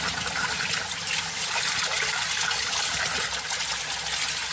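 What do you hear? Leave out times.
Water pouring steadily from an outlet pipe and splashing onto stone, with fish and a plate being rinsed under the stream.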